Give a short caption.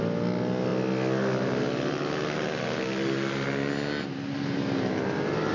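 A pack of small racing motorcycles passing and lapping, several engines revving at once, each rising and falling in pitch as the riders shift, brake and accelerate through the corners.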